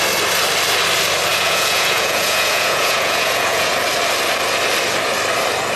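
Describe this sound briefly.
Coastguard AgustaWestland AW189 twin-turbine helicopter flying close by, its rotors and engines making a loud, steady noise.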